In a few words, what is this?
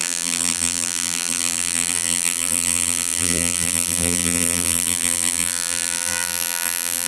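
rotary tool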